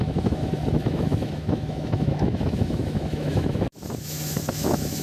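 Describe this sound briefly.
Motorboat engine running steadily at cruising speed, a constant low drone, with wind buffeting the microphone.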